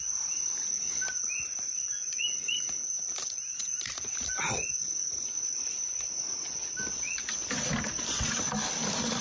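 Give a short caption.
Night insects trilling in one steady high tone, with short two-note chirps repeating throughout. A few sharp snaps and thumps stand out, from pruning shears cutting dragonfruit and fruit landing in a plastic bucket.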